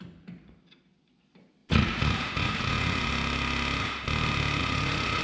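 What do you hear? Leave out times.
Pneumatic air hammer driving against the stuck steel cap on a John Deere 6400 front-axle hub. After a few faint handling clicks.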